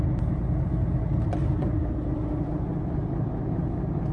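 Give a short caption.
Mercedes-Benz Actros truck's diesel engine idling steadily, heard from inside the cab, with a few faint clicks.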